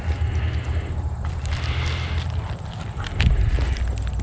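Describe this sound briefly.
Scattered rustling and crinkling of dog treats being unwrapped and handed out, over a steady low rumble.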